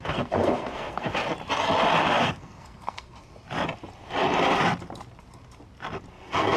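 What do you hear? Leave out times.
Canoe hull scraping over the sandy, pebbly shore as it is pushed off, the loudest sound.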